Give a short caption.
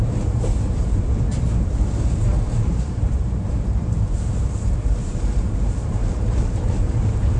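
Chicago 'L' rapid-transit train running on elevated track, heard from inside the car: a steady low rumble of wheels on rails, with a few sharp clicks as the wheels cross switches and rail joints.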